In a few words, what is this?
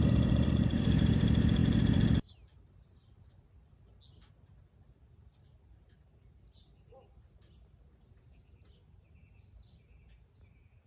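birds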